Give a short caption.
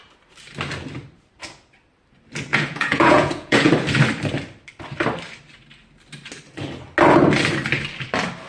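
Parts of a disassembled plastic box fan being handled on a work board: irregular clatter, knocks and rubbing of the plastic housing, motor and wiring, in bursts with short pauses.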